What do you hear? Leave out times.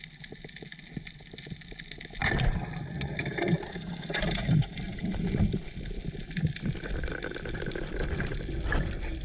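Underwater knocks and scrapes of a spear against reef rock.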